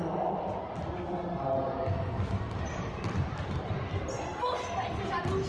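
Ball play on a hard sports-hall floor during an indoor football match: the ball being kicked and bouncing, with short high squeaks and voices calling out, all echoing in the large hall.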